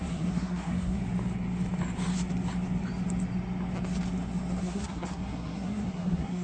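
Steady, even hum of a room air conditioner running, with faint rustles and soft ticks from a dog shifting on bedding.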